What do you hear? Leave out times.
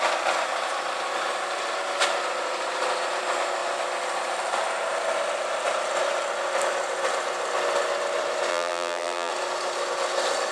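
CNC vertical milling machine cutting a vise-held workpiece with an end mill: a steady machining noise with a high hiss over a few held tones. It starts abruptly with a sharp click.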